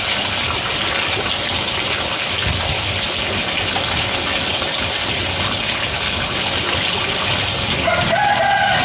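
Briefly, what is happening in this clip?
Water trickling steadily.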